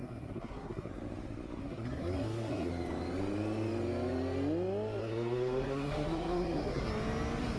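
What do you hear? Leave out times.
Motorcycle engine close by.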